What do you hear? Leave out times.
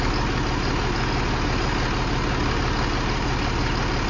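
An engine idling steadily with a low, even hum.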